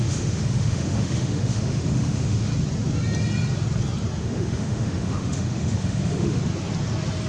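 Steady low outdoor rumble, like traffic or wind, with a short high-pitched call about three seconds in.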